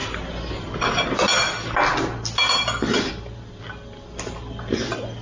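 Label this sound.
dishes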